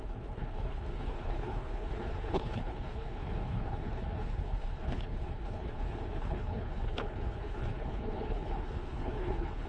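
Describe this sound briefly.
Steady rumble of wind buffeting the microphone of a bicycle-mounted action camera as the bike rolls along a paved street, with tyre and road noise and a few light clicks. Late on, a brief hiss swells and fades.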